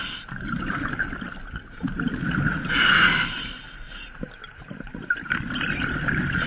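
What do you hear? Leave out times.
Scuba diver breathing through a regulator underwater.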